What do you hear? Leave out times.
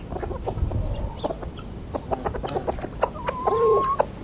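A flock of chickens clucking and calling while they feed.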